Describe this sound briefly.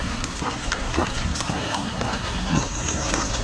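Steady footsteps of people walking with a dog on a paved road and gravel, with faint talking underneath.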